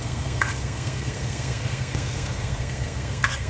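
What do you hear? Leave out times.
Glutinous rice hotteok frying in shallow oil on a flat griddle: a steady sizzle with scattered sharp clicks. Underneath runs a steady low rumble.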